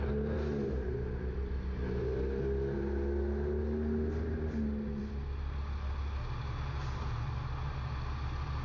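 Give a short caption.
Heavy diesel truck engines running steadily at low speed.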